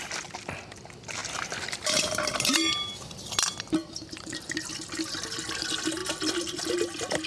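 Makgeolli (Korean rice wine) being poured from its bottle into a cup. Some clinks and handling of the bottle come first; from about halfway on there is a steady pouring sound.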